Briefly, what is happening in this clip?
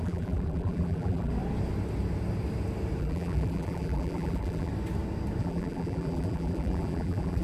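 Scania K230UB city bus heard from inside the cabin while cruising.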